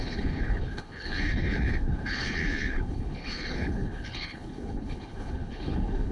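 A bird off-camera gives a series of five harsh, cawing calls, the later ones shorter and fainter, over a steady low rumble.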